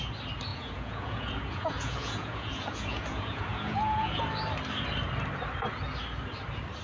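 A flock of brown laying hens clucking softly as they feed. About four seconds in comes one longer, drawn-out call in two parts, and a few short, sharp calls stand out here and there.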